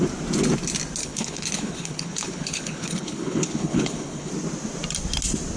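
Metal carabiners and quickdraws on a climbing harness jingling and clinking irregularly as the climber moves on the rock, with a sharper clink about five seconds in.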